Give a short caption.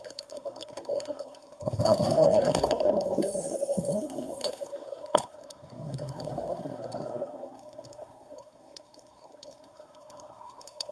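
Scuba regulator exhalations heard underwater.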